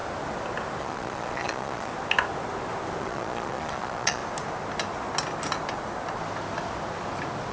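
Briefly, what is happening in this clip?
Light metal clicks and taps of a brass hand air pump's rods, wooden handle and fittings being handled and fitted together, over a steady low hum.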